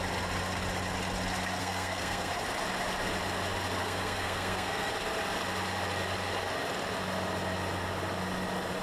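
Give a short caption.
Kubota DC-70 Plus combine harvester running steadily while harvesting rice: a constant diesel engine hum mixed with the noise of its cutting and threshing machinery.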